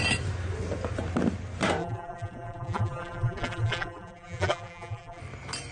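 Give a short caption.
Hard goods clinking and knocking together in a store bin: a string of separate knocks and clinks.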